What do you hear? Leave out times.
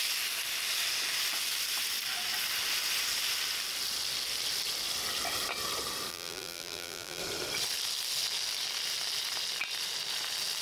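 Chicken frying in oil in a small frying pan, sizzling steadily.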